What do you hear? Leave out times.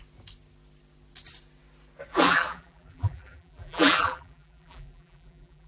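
A person making short, loud breathy bursts.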